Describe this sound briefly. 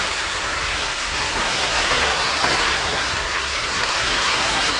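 Estuary wind and water: a steady rushing noise with a low rumble of wind on the microphone.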